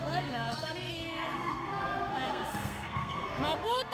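Basketball bouncing on a hard court, with players' voices calling out.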